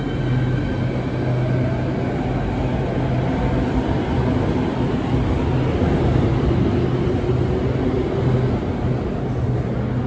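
A Beijing Subway Line 5 electric train pulls out behind platform screen doors. Its traction motors whine in gliding tones over a rolling rumble that builds to a peak in the middle and eases near the end.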